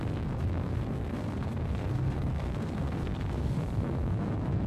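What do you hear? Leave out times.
Sikorsky CH-53E Super Stallion heavy-lift helicopter hovering low overhead, with its three turboshaft engines and seven-blade main rotor giving a loud, steady roar while it picks up a slung load.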